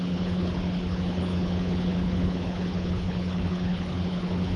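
Electric fan motor running steadily: a constant low mains hum under a rush of moving air.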